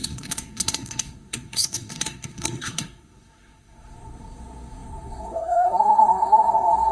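A quick run of clicks and knocks from gear being handled at the car. About five and a half seconds in comes a long wailing animal call that glides up, steps to a higher note and holds it.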